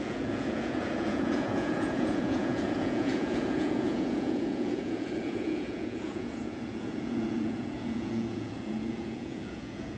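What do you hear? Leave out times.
Container wagons of an intermodal freight train rolling past on the track: a steady rumble and clatter of steel wheels on the rails.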